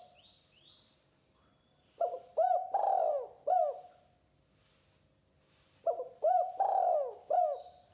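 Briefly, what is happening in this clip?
Spotted dove cooing.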